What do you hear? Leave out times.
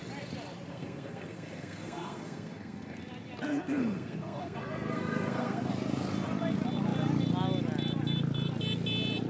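Voices of people talking.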